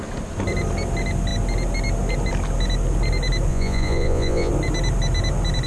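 Watersnake electric trolling motor on a kayak running, starting about half a second in as a steady low rumble with a constant hum. A rapid, irregular run of short high-pitched pips sounds over it.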